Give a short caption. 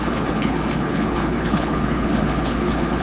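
Steady machine hum in a small room, with faint, irregular light scratches and ticks of a metal dab tool scraping rosin on parchment paper.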